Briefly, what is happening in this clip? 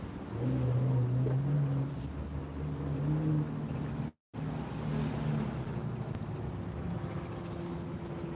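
Street traffic: a steady low rumble of vehicles.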